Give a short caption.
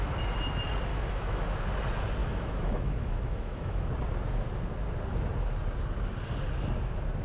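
Steady wind rumble on the action camera's microphone on a moving Honda PCX 150 scooter, mixed with its engine and the noise of passing road traffic.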